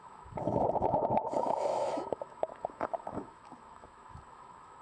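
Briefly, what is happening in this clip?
Underwater recording of a diver breathing through a regulator.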